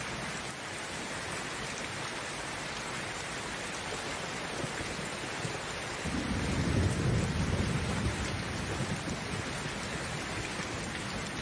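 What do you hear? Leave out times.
Steady heavy rain with rolling thunder.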